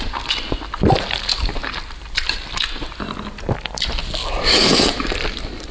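Close-up mouth sounds of a person eating wide chili-oil noodles (youpo mian): wet chewing and lip smacks, with a longer slurp of noodles about five seconds in.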